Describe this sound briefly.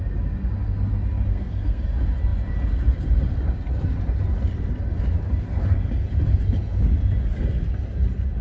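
Freight cars of a mixed freight train rolling past at speed: a steady low rumble of steel wheels on the rails with clatter from the passing tank car, boxcars and flatcars.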